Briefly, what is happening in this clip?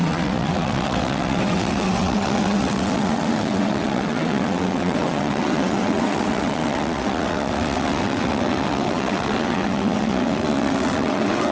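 A pack of BriSCA F1 stock cars' V8 engines running hard around the oval, loud and continuous, their pitch rising and falling as the cars accelerate and lift through the turns.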